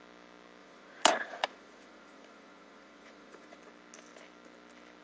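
Clicks of entering numbers into a computer calculator: one sharp, loud click about a second in, a smaller second click just after, then a few faint ticks a few seconds in, over a faint steady hum.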